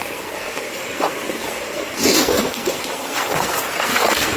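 Shallow stony river running steadily, with a dog's legs splashing through the water as it wades. The louder splashes come about two seconds in and again near the end.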